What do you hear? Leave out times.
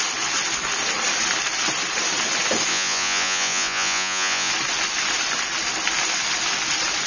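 Swiss chard leaves cooking down in a frying pan with garlic and oil, a steady sizzling hiss as the wet leaves give off their water.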